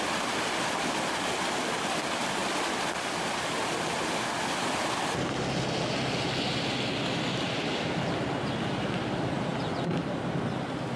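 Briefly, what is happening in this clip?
Swollen, flooded stream rushing fast after heavy rain: a steady, even rush of water.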